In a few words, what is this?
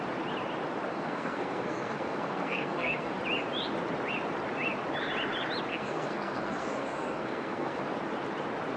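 stream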